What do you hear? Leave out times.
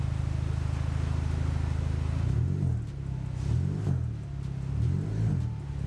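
Audi A4's engine idling as the car creeps forward into a garage. The low drone swoops up and down in pitch a handful of times.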